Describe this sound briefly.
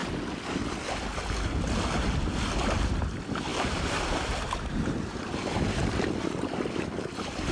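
Wind buffeting the microphone over the wash of water rushing along a 38-foot sloop's hull under sail, rising and falling in uneven surges.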